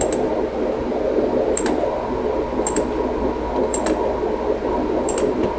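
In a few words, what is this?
computer mouse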